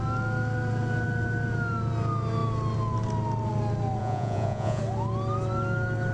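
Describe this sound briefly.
Fire engine siren wailing, heard from inside the cab over the steady drone of the truck's engine.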